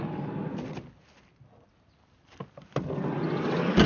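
Camper van's sliding side door running along its track, which stops about a second in. It runs again and ends in a loud slam shortly before the end.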